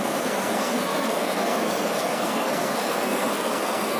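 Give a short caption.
A fast-flowing river rushing over rocks in shallow rapids: a steady, even rush of water.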